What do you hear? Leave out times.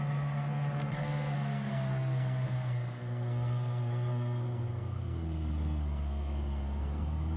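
Small boat's outboard motor running under way.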